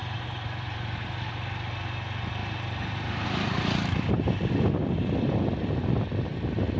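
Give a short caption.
Motorcycle engine running steadily while riding.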